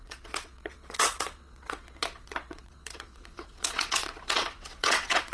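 Plastic action figures and their packaging being handled: a string of short clicks and crinkles, busiest from about three and a half seconds in.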